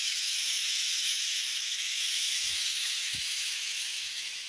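Steady high-pitched hiss throughout, with two faint low thumps about three seconds in.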